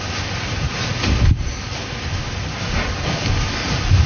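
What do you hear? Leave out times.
Steady, hissing room noise with a fluctuating low rumble and a few scattered knocks and rustles while people move about a church sanctuary.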